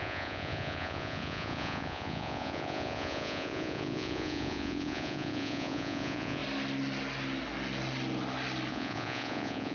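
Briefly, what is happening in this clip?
Avro Lancaster's four Rolls-Royce Merlin V12 engines running as the bomber passes low overhead.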